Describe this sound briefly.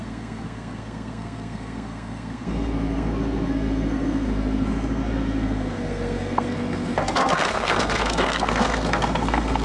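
Kubota KX121-3 mini excavator's diesel engine running under load, with a hydraulic whine that rises and falls in pitch as the arm and bucket move.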